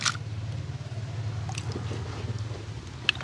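A die-cast toy truck dropped into a plastic basket of toy cars, clattering twice sharply, then a few light clicks of toys being handled, over a steady low hum.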